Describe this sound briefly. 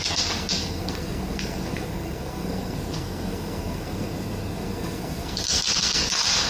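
Steady low hum under off-camera kitchen handling noises.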